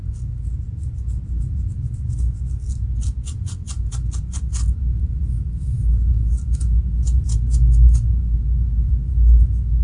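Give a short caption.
A fine-toothed plastic comb and fingernails scratching along a dry, flaky scalp between locs, lifting dandruff flakes.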